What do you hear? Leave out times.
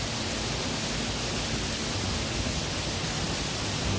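A waterfall about 15 m high crashing into its plunge pool: a steady, loud rush of falling water.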